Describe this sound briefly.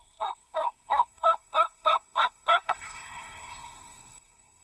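Wild turkey calling.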